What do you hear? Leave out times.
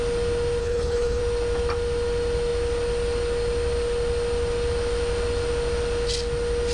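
Wood lathe running with a steady hum and a high, even tone, over the hiss of a turning tool cutting wood.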